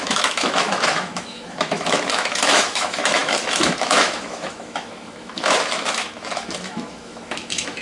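Crinkly plastic raisin pouch rustling as a measuring scoop is dug in, with raisins tipped into a glass jar in a run of quick clicks and patters.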